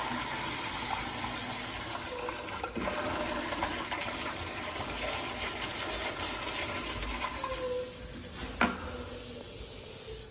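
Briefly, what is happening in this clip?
Commercial toilet with a manual flushometer valve flushing.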